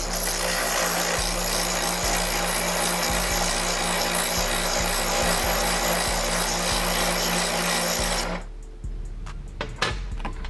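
Bench grinder wheel grinding a small stainless-steel spacer made of three washers welded together, held against the wheel in locking pliers, over the steady hum of the grinder motor. The grinding is a bevel cut into the spacer so it clears the weld. It cuts off suddenly about three quarters of the way in.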